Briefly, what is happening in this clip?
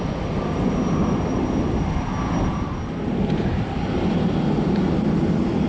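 Steady loud mechanical rumble from aircraft around the airport apron.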